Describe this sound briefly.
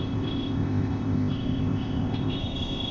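Superbike engine running low and steady at slow riding speed.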